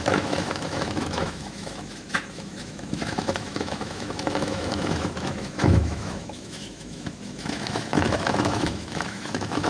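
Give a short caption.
Reformed gym chalk blocks, painted orange and coated with black spray paint, crushed and crumbled in bare hands: dry crunching and crackling with a powdery rustle throughout, and a few sharper cracks as chunks break.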